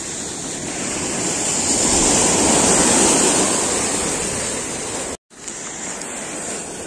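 Ocean surf washing in over shore rocks. One wave surges up to its loudest about two and a half seconds in and ebbs away. After a brief dropout, a quieter steady wash follows.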